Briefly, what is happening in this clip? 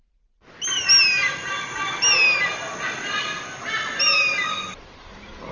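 A run of animal calls.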